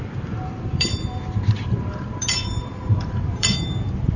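Three sharp metallic clinks, each ringing briefly with a bright tone, spaced about a second and a half apart and starting about a second in. A faint steady tone runs under the first two.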